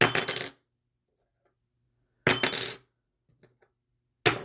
Sound effects > Objects / House appliances
METLImpt-Samsung Galaxy Smartphone, CU Metal Wrench, Drop Nicholas Judy TDC
A metal wrench drop.
drop, foley, metal, Phone-recording, wrench